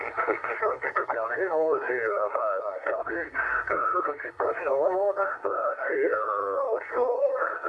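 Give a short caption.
A station's voice received on a Yaesu FT-450 transceiver in lower sideband on CB channel 27, talking without pause through the radio's speaker with a narrow, band-limited sound.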